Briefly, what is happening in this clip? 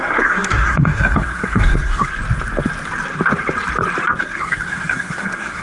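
Underwater ambience heard through a diver's camera.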